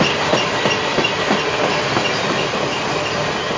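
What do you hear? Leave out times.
Freight train of loaded flatcars rolling past, its wheels clicking rhythmically over the rail joints with a steady clickety-clack over continuous rolling noise.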